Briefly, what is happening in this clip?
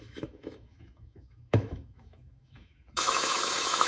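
Battered crab deep-frying in a pot of hot oil.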